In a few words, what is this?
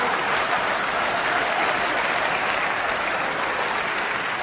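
audience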